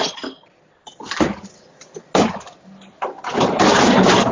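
Handling noise on a phone microphone: a few sharp knocks and bumps, then a louder burst of rustling about a second long near the end.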